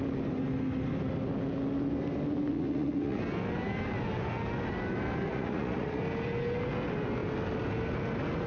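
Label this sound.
motorcycle engine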